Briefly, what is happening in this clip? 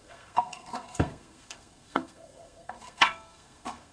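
Metal parts of an old Suffolk Super Punch reel lawnmower being handled while it is taken apart. It starts with clanks and knocks as the heavy rear roller comes off.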